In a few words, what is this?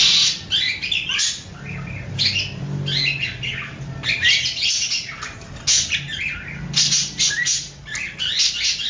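budgerigar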